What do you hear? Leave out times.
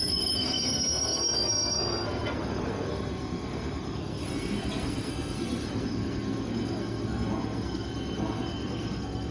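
JR West 105 series electric multiple unit running into the platform and braking to a stop, its wheels and running gear rumbling steadily.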